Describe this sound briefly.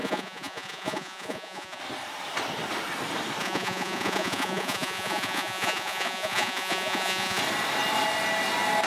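JR Freight EF210 electric locomotive and its container wagons rolling slowly over points and rail joints. The wheels clack in a quick run of knocks.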